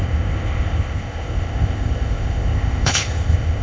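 A single sharp shot crack about three seconds in from a .22 Brocock Atomic XR PCP air rifle firing at an iguana in a tree, over a steady low background rumble.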